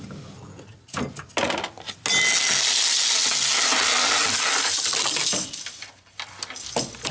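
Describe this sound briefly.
Rube Goldberg chain-reaction machine running: a string of knocks, clacks and clinks as small balls roll down wooden ramps and trip plastic scoops and levers.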